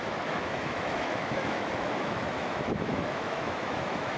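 Steady wash of sea surf and wind noise on the microphone, with a brief click about two and a half seconds in.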